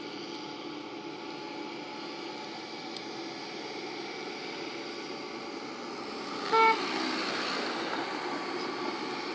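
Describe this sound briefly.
Tractor engine running as it pulls a loaded silage trailer, growing louder as it approaches.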